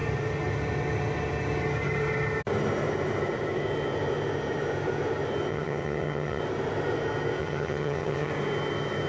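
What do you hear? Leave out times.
Cabin noise of a Piper JetProp in flight: its Pratt & Whitney PT6A turboprop engine and propeller give a steady drone.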